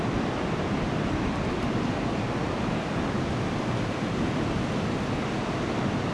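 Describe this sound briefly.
Steady, even rush of surf breaking along a long beach.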